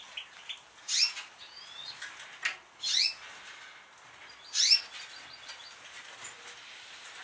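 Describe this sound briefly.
Small caged finches chirping: short, sharp calls that sweep down in pitch, coming at irregular intervals, sometimes two or three in quick succession.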